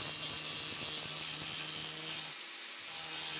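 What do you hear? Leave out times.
Angle grinder running and grinding into the hardened, already tempered steel of an old chainsaw blade, a steady high whine over a low motor hum.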